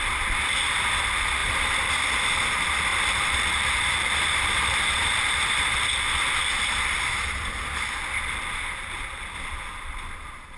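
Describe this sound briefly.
Wind rushing over the microphone of a camera moving fast downhill. It is a steady hiss and rumble that swells with speed.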